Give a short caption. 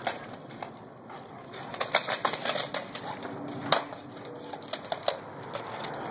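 A dog's claws clicking and scuffing irregularly on concrete as it trots and turns about with a plush toy in its mouth.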